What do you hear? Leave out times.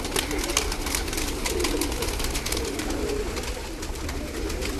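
Many domestic pigeons cooing continuously as a flock, their calls overlapping into a steady low burble. Scattered wing flaps and claps sound as birds take off and land, over a low steady rumble.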